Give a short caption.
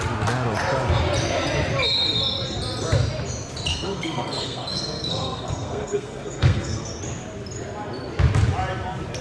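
Basketball game in a large gym: a basketball bouncing on the hardwood court amid the voices of players and spectators.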